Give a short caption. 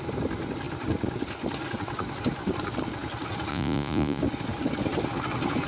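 Royal Enfield Himalayan's 411 cc single-cylinder engine running under way on a rough dirt track, with wind and chassis clatter.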